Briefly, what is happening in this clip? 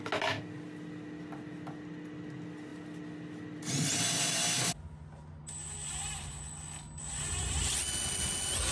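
Milwaukee cordless drill with a long 3/32-inch bit, run in three short bursts into aluminium aircraft structure, the last burst the longest.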